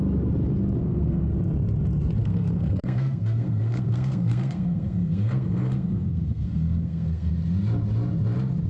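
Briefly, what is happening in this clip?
Quad bike (ATV) engines running and revving as they ride past, the engine note rising and falling.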